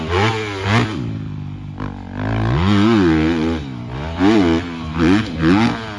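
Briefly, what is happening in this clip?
Motocross dirt bike engine revving hard and backing off again and again as it is ridden around a motocross track.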